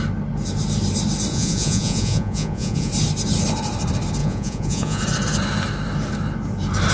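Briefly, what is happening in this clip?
Fingers and palm rubbing over paper, blending pastel colour: a faint, continuous scratchy rubbing broken by short pauses.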